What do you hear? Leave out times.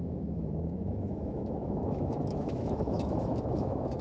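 Toyota Tacoma i-FORCE MAX hybrid's 2.4-litre four-cylinder engine revving as the pickup drives hard over loose gravel and dirt, its pitch rising and falling, with scattered ticks of gravel.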